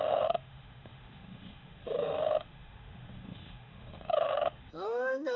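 Siamese cat purring, a steady low rumble under three louder rough sounds about two seconds apart. Near the end a different cat lets out a drawn-out meow that rises and wavers in pitch.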